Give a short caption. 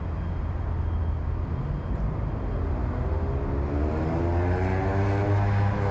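Steady low rumble of road traffic and wind noise, with a couple of light ticks.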